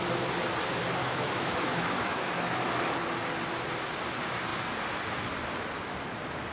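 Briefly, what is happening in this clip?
O scale model trains running on a layout: a steady rushing noise of wheels rolling on the rails, with a faint low hum under it, changing in level and tone a few times.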